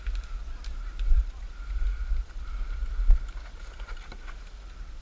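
Low rumble of wind and movement on a wearable action camera's microphone, with a faint steady high hum and two sharp knocks about two seconds apart.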